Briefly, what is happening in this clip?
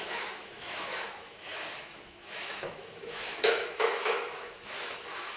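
Children blowing up rubber balloons.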